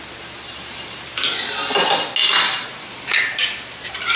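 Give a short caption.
2020 aluminium extrusions and a 3D-printed plastic alignment jig being set down and slid into place on a granite countertop: a few sharp clinks and taps with stretches of sliding and scraping between them.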